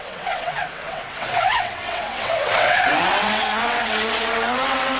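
Rothmans Ford Escort Mk2 rally car driven flat out: tyres squealing as it slides through a bend, then about halfway through the four-cylinder engine note rises as it accelerates hard and holds at high revs.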